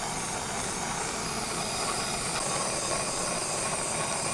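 Hand-held gas torch flame burning steadily as it is swept around resin-filled heat shrink to shrink it over a cable joint.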